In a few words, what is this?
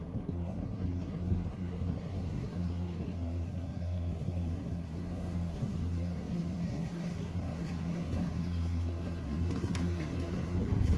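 combine harvester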